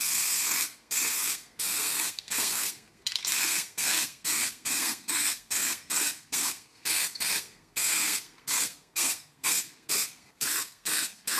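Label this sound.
spray can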